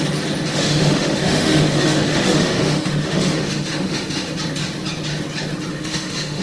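Homemade magnet-engine prototype running, driven by a small electric motor: a steady hum with rapid, irregular clicking from its spinning parts.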